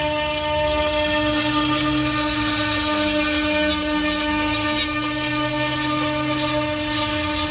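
Electric woodworking power tool running steadily with a constant whine that holds one pitch.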